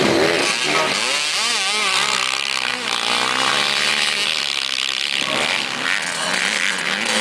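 Motocross dirt bike engines racing on a dirt track, their pitch rising and falling again and again as the riders work the throttle through the corners.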